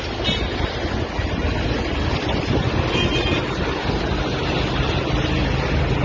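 Wind rushing over a phone's microphone: a steady, rough noise with a low rumble underneath.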